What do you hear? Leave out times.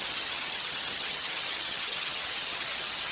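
Loud, steady static hiss like white noise, without any tone or rhythm, starting abruptly just before and holding at one level.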